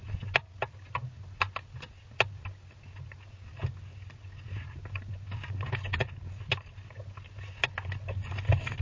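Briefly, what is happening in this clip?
Pacer sailing dinghy under way: water slapping and splashing against the hull with many short, sharp knocks, over a steady low rumble of wind on the microphone.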